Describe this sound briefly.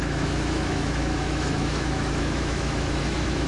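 Argo amphibious ATV's engine running steadily while under way, heard from the driver's seat, with scattered small clicks and rattles over it.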